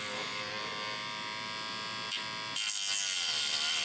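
Handheld rotary tool with a cut-off disc running at steady high speed, a constant whine. Nearly three seconds in the disc bites into the plastic locomotive shell and the sound gets louder, with a hiss of cutting over the whine.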